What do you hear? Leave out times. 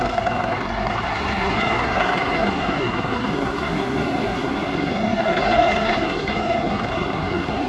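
Air-ambulance helicopter flying in low and hovering: a steady rotor beat under a high turbine whine.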